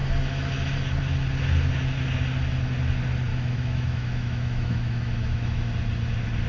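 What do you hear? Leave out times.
Suzuki GSX-R1000 inline-four engine running steadily at cruising speed, heard from the rider's seat with wind rushing over the microphone.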